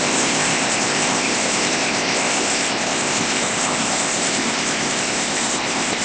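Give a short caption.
Elephant Falls, a two-tier mountain-stream waterfall, rushing steadily close by: an even, unbroken hiss of falling water.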